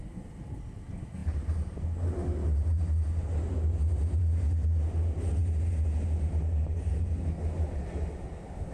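JR East E721 series 500-subseries two-car electric train running out along an elevated viaduct. Its wheels and motors make a low rumble that swells about a second in and eases off near the end.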